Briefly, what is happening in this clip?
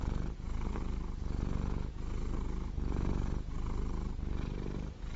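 A domestic cat purring faintly in an even, pulsing rumble while fingers scratch and stroke its fur.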